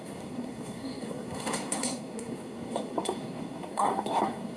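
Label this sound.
chopsticks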